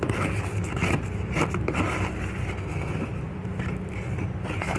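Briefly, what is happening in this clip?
Silicone spatula stirring and scraping a thick toothpaste-and-powder paste around a plastic bowl: continuous crackly scraping and squishing with many small clicks, over a steady low hum.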